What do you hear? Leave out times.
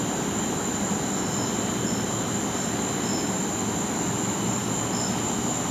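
Nighttime chorus of crickets and other insects: a steady high-pitched trill, with scattered short chirps over it and a low steady hum underneath.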